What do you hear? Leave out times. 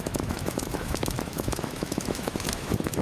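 Horses moving across sand, heard as a dense, irregular crackle of many small clicks over a steady low rumble.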